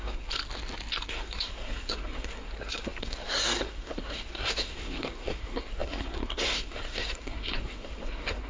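Close-miked eating: biting into and chewing a crisp golden-fried bun, with crunchy crackles and wet mouth clicks. A longer crunching stretch comes about three seconds in.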